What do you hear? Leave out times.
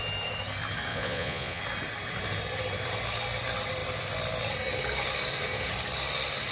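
Electric hand mixer running steadily, its beaters whisking egg-and-sugar cake batter in a glass bowl.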